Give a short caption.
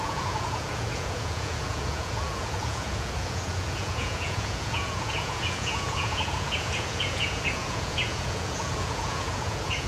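Birds calling outdoors.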